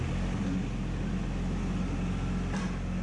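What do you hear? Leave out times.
Skid steer's diesel engine running steadily, its speed shifting a few times.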